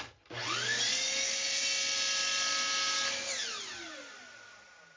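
Miter saw switched on with a click, spinning up to full speed within half a second and running steadily for about three seconds while trimming the end off a two-by-four. It is then released and winds down, its pitch falling over about two seconds.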